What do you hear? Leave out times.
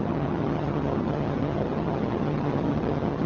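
River rapids: water rushing steadily over rocks in a whitewater riffle.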